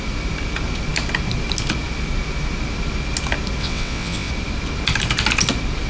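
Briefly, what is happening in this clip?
Keystrokes on a computer keyboard in short, scattered bursts of clicks.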